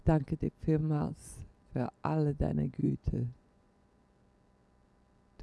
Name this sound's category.
Speech > Conversation / Crowd